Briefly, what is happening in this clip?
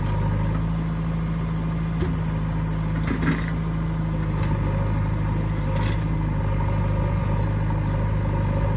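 Diesel engines of a JCB 3DX backhoe loader and a Mahindra 575 DI tractor idling steadily side by side, with a few faint knocks.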